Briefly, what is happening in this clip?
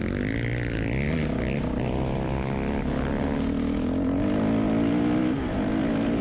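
Kawasaki KX450 four-stroke single-cylinder dirt bike engine being ridden, its pitch climbing and dropping again and again as the throttle is opened and closed.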